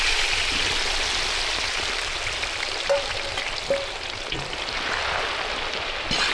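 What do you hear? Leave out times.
Cut potato sticks frying in hot oil in a wide black pan.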